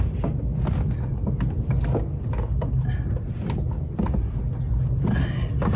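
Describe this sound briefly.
Seat cover and its plastic clips being handled and fitted.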